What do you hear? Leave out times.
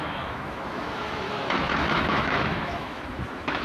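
Fireworks fired from the sides of a skyscraper.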